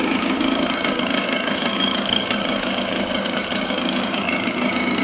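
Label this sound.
motorcycle engine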